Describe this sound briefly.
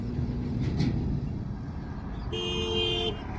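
Highway traffic going by close at hand, a steady rumble of engines and tyres.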